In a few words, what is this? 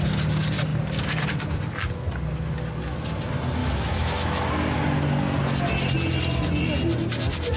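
wood shaving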